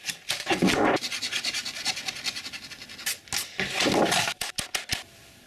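A hand rubbing and scratching across a paper wall map in short strokes, with a few sharp clicks near the end.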